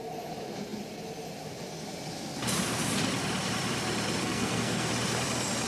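Steady vehicle noise with no clear engine note, growing louder, then stepping up suddenly to a louder level about two and a half seconds in.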